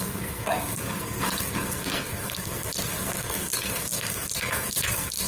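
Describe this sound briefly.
A cat's claws skittering and scrabbling on a hardwood floor as it scrambles for grip.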